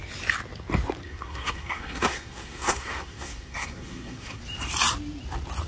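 Dry leaf litter crackling and rustling in scattered short crunches, with a faint low sound about four seconds in.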